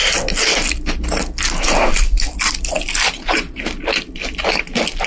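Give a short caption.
Crisp crunching and chewing of honey-glazed fried chicken, bitten and eaten in irregular crackling mouthfuls. There are louder bursts of crunching several times.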